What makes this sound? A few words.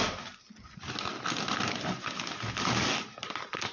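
plastic bag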